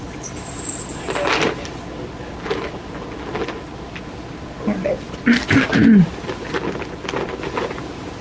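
Cat toys being handled and shifted on a carpet: small rustles and light clinks of plastic balls and toys. Past the middle comes a short voice-like sound with a wavering pitch.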